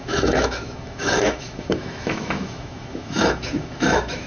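Scissors snipping through the seam allowance of a sewn fabric pocket, a handful of short, irregularly spaced cuts with the metal blades clicking shut.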